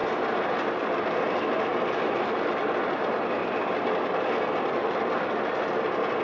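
Home coffee roaster built from a West Bend Stir Crazy popcorn popper and a turbo convection oven, running steadily: the oven's fan blowing hot air while the stirring arm turns the beans. The roast is a few minutes in, before first crack, so no cracking is heard.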